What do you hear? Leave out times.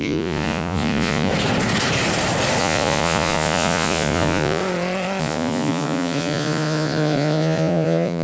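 Rally cars at full throttle on a gravel stage, their engines revving up and dropping back again and again through gear changes as they pass, over the hiss of tyres and thrown gravel.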